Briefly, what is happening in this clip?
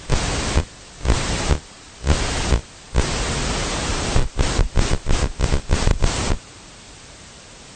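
Amplified hiss from the Sound Blaster Play! 3's microphone input with nothing connected: the card's high self-noise.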